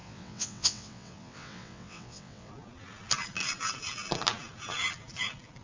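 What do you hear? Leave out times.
Metal tweezers clicking and scraping against a small circuit board as they pry open the board-to-board connector between a barcode scanner's scan head and decoder board.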